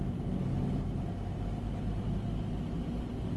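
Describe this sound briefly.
Scania OmniCity N230UD double-decker bus's five-cylinder diesel engine and drivetrain running under way, heard from inside the lower deck.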